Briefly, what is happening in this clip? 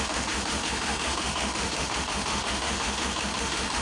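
A 1941 Witte CD 12 horsepower single-cylinder diesel engine driving its generator runs with a steady, rapid, even beat of firing strokes. The owner takes the engine to be well worn and its governing to suffer from backlash and slop in the governor linkage.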